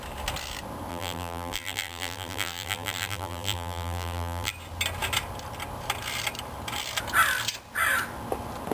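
Ratchet wrench clicking and metal tools clinking as the pressure-plate bolts on a Chevy 350's flywheel are run down, with two short loud sounds near the end.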